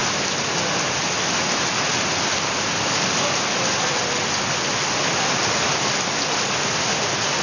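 Steady splashing of water pouring into a koi pond from an inlet, heard as an even, unbroken hiss.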